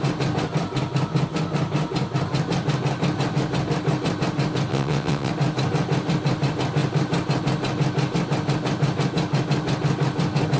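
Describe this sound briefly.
CNY E960 computerized embroidery machine stitching a design: a fast, even run of needle strokes over a steady motor hum, which shifts slightly in pitch now and then.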